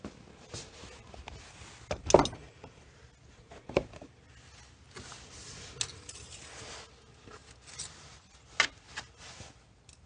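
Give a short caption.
Handling noises in a car's engine bay while the engine oil is checked with the dipstick.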